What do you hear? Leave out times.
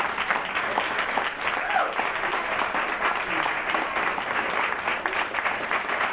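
Audience applauding: many hands clapping steadily, with a few voices underneath.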